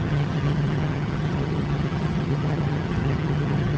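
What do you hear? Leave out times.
Steady rush and rumble of airflow around a glider's canopy, heard inside the cockpit as the glider circles in a thermal.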